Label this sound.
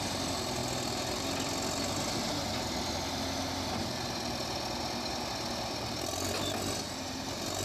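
log loader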